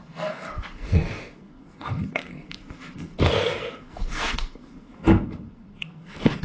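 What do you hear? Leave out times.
A dog breathing and moving about, amid irregular knocks and rustling handling noises.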